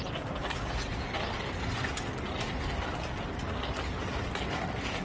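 Steady city street traffic rumble, with scattered light clicks and rattles from a child's bike with training wheels rolling over the concrete sidewalk.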